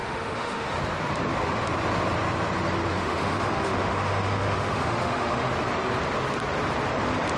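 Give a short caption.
Steady road traffic noise, with the low hum of passing car engines.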